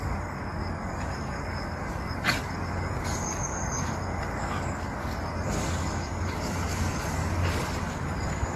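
Outdoor background: a steady low rumble with faint, short high-pitched chirps, and two sharp clicks, one about two and a half seconds in and one near the end.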